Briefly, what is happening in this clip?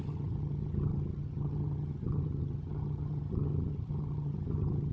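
Tabby cat purring faintly and steadily.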